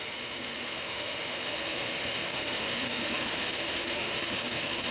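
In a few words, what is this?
table saw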